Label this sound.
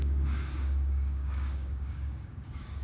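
breathing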